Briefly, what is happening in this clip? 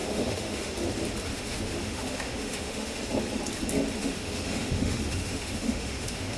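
Heavy rain pouring steadily, with small drip ticks and a low rumble of thunder underneath.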